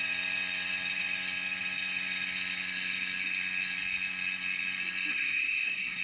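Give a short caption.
Electric vacuum pump running with a steady hum and hiss, pumping the air out of a bell jar.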